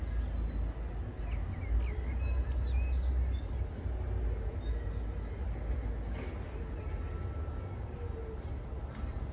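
Small birds chirping and twittering, many short high notes and a few quick trills, over a steady low rumble.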